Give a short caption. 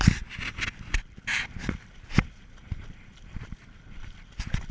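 Shallow river water lapping and sloshing close by.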